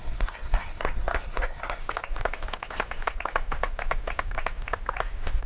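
A small group of people clapping: distinct, uneven claps, several a second, rather than a dense wash of applause.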